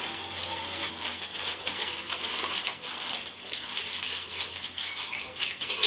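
Plastic snack packet crinkling and crackling in the hands as it is twisted and pulled at to tear it open.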